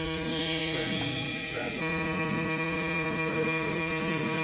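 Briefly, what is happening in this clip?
Xion pen rotary tattoo machine buzzing steadily as it lines a tattoo, a constant electric hum whose tone shifts abruptly a couple of times.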